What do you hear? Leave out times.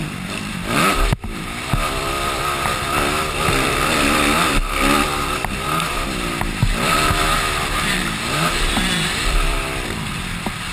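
Motocross bike engine ridden hard, its pitch repeatedly rising and falling as the throttle is opened and shut and gears change.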